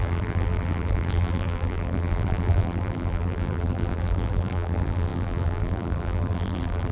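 Insects in grassland calling steadily: a continuous high buzz, with a second high chirp repeating about four times a second. Underneath is a steady low rumble, with a few faint clicks.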